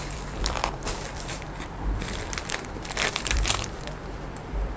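Clear plastic packaging crinkling and crackling as packaged garments are picked up and handled, in irregular crackles that are densest about three seconds in.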